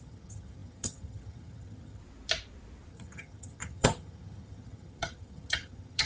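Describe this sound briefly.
Slime being worked by hand as makeup is mixed in: a dozen or so faint, irregular sticky clicks and small pops.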